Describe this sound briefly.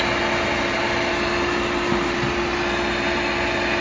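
Anycubic i3 Mega 3D printer's cooling fans, chiefly the power-supply fan, running with a steady whir and a constant hum.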